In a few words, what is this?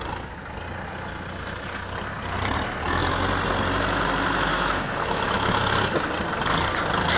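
tractor engine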